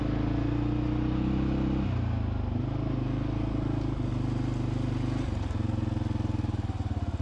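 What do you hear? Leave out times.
CFMoto ATV engine running while riding, heard from the rider's seat.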